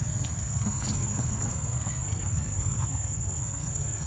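Steady, high-pitched drone of insects over a low rumble, with a few faint short sounds in between.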